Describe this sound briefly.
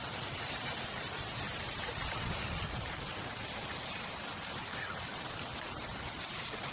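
Steady, high-pitched chorus of insects chirring in the surrounding grass, with a couple of faint clicks.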